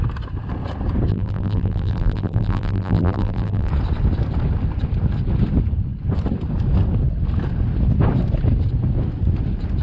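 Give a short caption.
Mountain bike clattering over a rough, stony track: irregular knocks and rattles throughout, with a steady wind rumble on the microphone.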